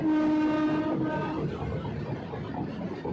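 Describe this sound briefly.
Express train with LHB coaches running at speed: steady rumble and clatter of the wheels on the rails.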